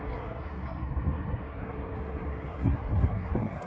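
Steady low rumbling background noise outdoors, with a few soft thumps in the middle and near the end.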